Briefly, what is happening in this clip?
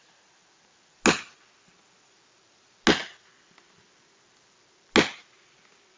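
Seven sharp axe blows struck at the foot of a standing tree, the first two lighter.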